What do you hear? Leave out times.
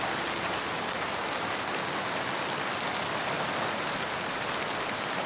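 Heavy rain falling steadily, an even hiss of drops with no breaks.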